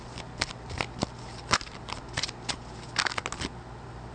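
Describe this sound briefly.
A deck of tarot cards being shuffled and handled, giving irregular sharp snaps and flicks of the cards.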